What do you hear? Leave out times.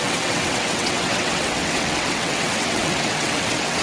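Steady rain falling on a garden of potted plants and wet paving, an even hiss.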